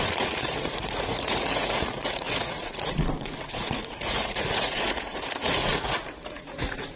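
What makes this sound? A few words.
plastic bag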